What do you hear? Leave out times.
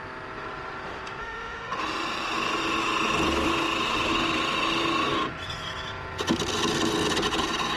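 Curved skew chisel cutting a spinning oak spindle on a Laguna wood lathe: a steady shearing hiss of the cut over the lathe's hum, broken by a few short pauses as the tool is lifted.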